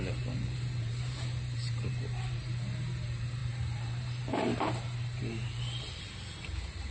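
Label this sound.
machine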